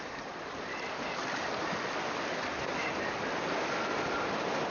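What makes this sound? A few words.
ocean waves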